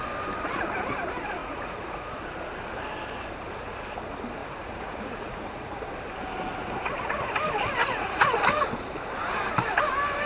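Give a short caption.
Small RC jet boat's jet drive whining, its pitch rising and falling with the throttle, over the steady rush of a shallow whitewater creek.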